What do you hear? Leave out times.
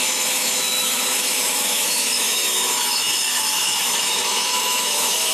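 Jet CTAS-10 cabinet table saw's 3-horsepower motor and three-V-belt drive running, heard from inside the saw's cabinet, while a board is cut on the blade.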